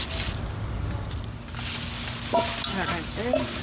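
Soft rustling and handling noise among grapevine leaves during picking, with a couple of light clicks in the second half.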